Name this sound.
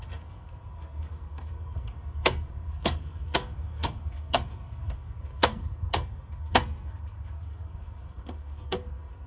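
clicks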